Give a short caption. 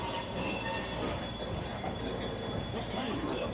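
Train pulled by the New Hope Valley No. 17 steam locomotive rolling along, heard from on board: a steady rumble and clatter of wheels on rails, with short high squeals from the wheel flanges.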